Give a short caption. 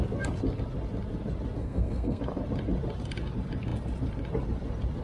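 Reel-type feed mixer wagon running while unloading feed: the spoked reel and augers turning, with a steady rumble and frequent metal clanks and rattles.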